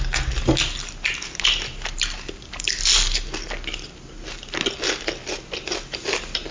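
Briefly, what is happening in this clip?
Crisp jalebi being bitten and chewed close to a microphone: sharp crunches at irregular moments between quieter chewing.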